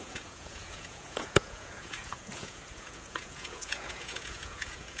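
Light knocks and scrapes of a wooden spatula against a cooking pot, with one sharp knock about one and a half seconds in.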